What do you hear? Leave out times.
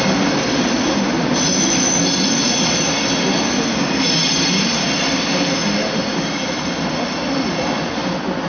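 Locomotive-hauled passenger train rolling slowly through station pointwork, its wheels clattering over the rail joints.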